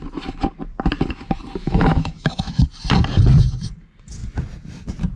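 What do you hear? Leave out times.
Handling noise from a 3D-printed plastic prop rifle and its magazine.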